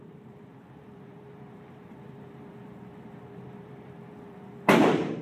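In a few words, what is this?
gunshot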